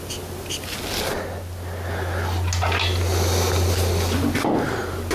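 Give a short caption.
Metal parts clanking and rattling as they are handled on an engine on its stand.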